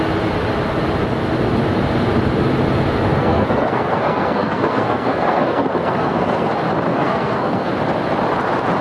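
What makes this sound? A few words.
jet airliner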